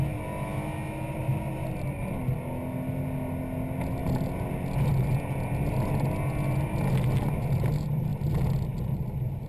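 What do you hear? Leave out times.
Rally car engine heard from inside the cabin at full effort, its revs climbing and dropping again and again through gear changes, over a steady rumble of road noise.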